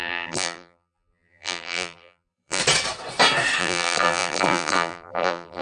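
Small hard objects being handled and clattering, with sharp clinks. A single click comes under a second in, and a busier run of clatter starts about three seconds in, with the loudest clinks between four and five seconds.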